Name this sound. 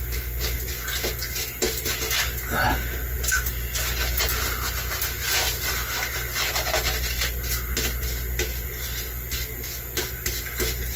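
shaving brush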